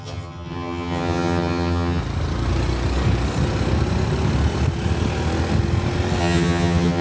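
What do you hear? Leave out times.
Honda 125 cc Cub motorcycle's single-cylinder engine heard from the rider's position while riding.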